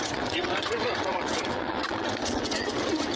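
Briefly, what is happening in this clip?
Military vehicle driven fast over a rough dirt road, heard from inside the cab: a steady engine hum under loud road and wind noise, with constant rattling and clatter of the cab and loose fittings.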